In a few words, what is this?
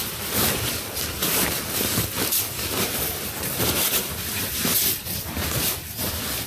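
gear handling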